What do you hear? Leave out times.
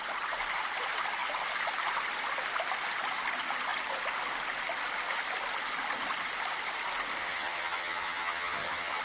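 Steady rush of running water, like a stream or channel flowing.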